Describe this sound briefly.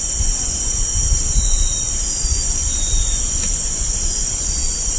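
Steady, continuous high-pitched drone of forest insects, with faint short chirping bird calls now and then.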